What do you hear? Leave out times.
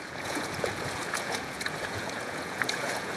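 Steady rush of river water flowing over a rocky bed.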